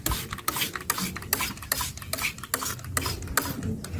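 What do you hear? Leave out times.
Hand trigger spray bottle misting water into a bird cage.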